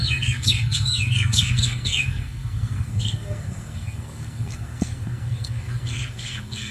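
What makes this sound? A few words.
birds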